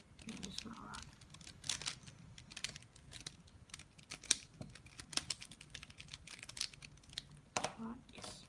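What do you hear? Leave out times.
A 3x3 mirror cube being turned by hand: a quick, irregular run of plastic clicks and clacks as its layers are twisted.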